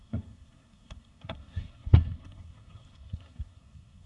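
Aerial firework shells bursting: a series of sharp bangs, the loudest about two seconds in.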